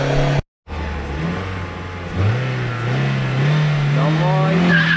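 An Opel Astra G's 1.6-litre 16-valve four-cylinder petrol engine is revved up and held at high revs for a standing-start launch. Near the end the tyres squeal with a steady high whistle as the car sets off.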